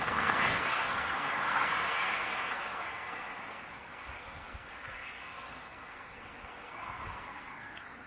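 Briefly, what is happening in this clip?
A flock of greater flamingos calling with goose-like honking and chatter.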